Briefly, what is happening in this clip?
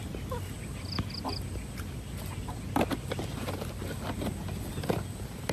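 Scattered small clicks and taps of a plastic lid and scoop being handled on a formula-milk can.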